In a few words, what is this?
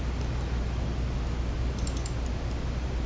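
computer mouse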